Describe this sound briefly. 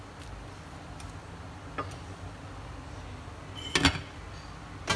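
Chopsticks knocking on a stainless-steel cooking pot and a glass lid clinking down onto it.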